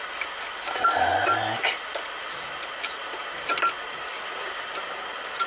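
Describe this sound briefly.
Screwdriver working the screws of a disassembled GAZ-66 carburetor: faint, irregular metallic clicks and ticks.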